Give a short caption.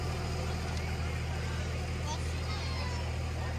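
Engines of pickup trucks rolling past at a crawl.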